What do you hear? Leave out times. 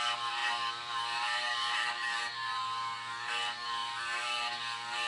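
SLITE 18 W mini linear electric sander pen buzzing steadily, its triangular corner pad moving side to side as it sands a plastic model kit part. The buzz wavers a little in loudness as the pad is pressed into the work.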